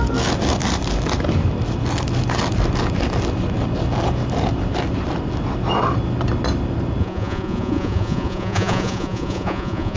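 Bakery kitchen work noise: scattered clicks and knocks of tools and trays over a steady low hum of equipment.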